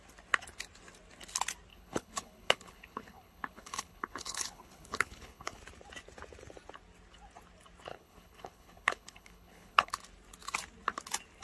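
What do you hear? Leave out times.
Dog chewing a dried pig ear.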